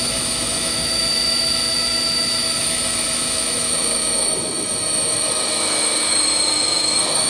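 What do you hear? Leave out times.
Align T-Rex 600 ESP electric model helicopter heard from its own onboard camera mount: a steady high motor and gear whine over the rotor's running noise, its pitch shifting slightly as the load changes.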